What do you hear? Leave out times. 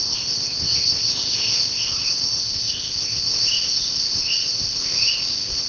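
Steady high-pitched drone of an insect chorus.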